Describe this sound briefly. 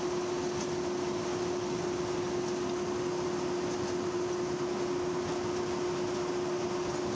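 BR Class 37 diesel-electric locomotive heard from its cab while under way: steady engine and running noise with a strong, steady tone over it.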